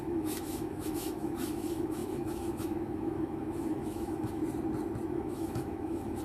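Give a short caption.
Black drawing pen scratching on paper in quick, short strokes as fur lines are inked, over a steady low hum.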